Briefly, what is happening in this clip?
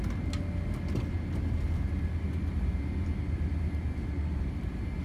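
Deep rumble heard from inside the cabin of a Boeing 787-8 jet rolling along the runway.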